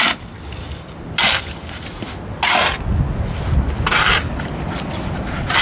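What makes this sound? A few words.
trowel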